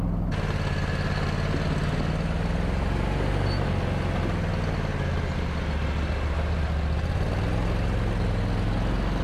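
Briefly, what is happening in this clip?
Argo Aurora 950 8x8 amphibious ATV's engine running steadily, its pitch shifting now and then.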